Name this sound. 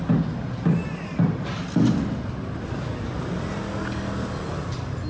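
footsteps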